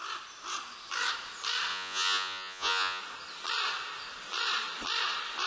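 Corvids calling: a loose series of about ten short caws, one every half second or so.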